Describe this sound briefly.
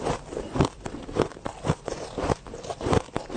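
Close-miked biting and chewing of a dyed, layered block of compressed powdery ice: a steady run of crisp, crackly crunches.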